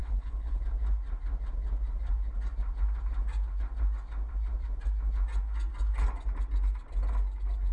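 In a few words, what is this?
aircraft engine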